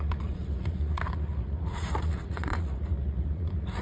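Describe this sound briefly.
A hardcover picture book is opened and its endpapers handled and turned, giving a few short, quiet paper rustles and scrapes scattered through, over a steady low hum.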